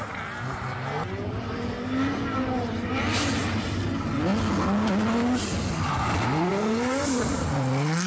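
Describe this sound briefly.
Drift cars' engines revving hard and dropping back again and again as the throttle is worked through a slide, sometimes with more than one car heard at once, over tyre squeal and skidding noise.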